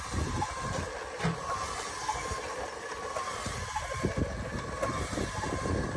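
Motorised rotisserie turning spits over a charcoal grill: a steady motor whine over a low, uneven rumble and hiss.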